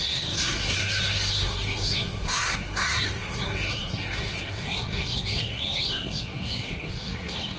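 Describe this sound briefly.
Small birds chirping and twittering continuously.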